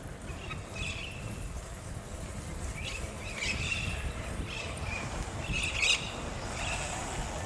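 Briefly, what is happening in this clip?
Wind rumbling on the microphone while cycling, with about five short high chirps scattered through it.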